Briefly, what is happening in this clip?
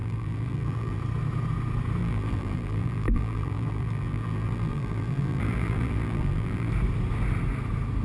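Snowmobile engine running steadily as the sled rides along a snowy trail, heard close up from a camera mounted on the machine.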